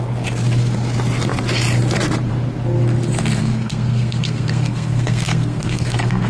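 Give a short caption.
Blue painter's tape being peeled slowly off watercolor paper, with irregular crackling and crinkling as the peeled tape is bunched up in the fingers.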